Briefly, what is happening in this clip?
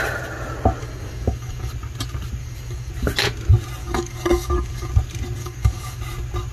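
Scattered light taps, clicks and rustles of hands handling a tumbler and a vinyl decal.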